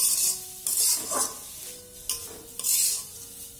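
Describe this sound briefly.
Metal spatula scraping and stirring grated carrots frying in melted butter in a metal kadai.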